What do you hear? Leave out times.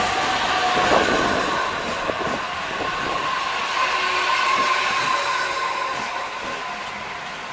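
Trains at a station platform.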